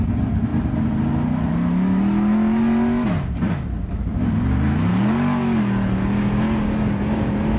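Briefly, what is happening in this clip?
Dirt-track Sportsman race car's engine heard from inside the cockpit.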